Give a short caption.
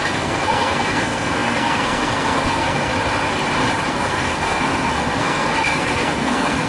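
Two Indian Railways express trains passing each other at speed, heard from an open coach door.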